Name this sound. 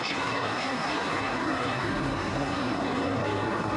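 jet airliner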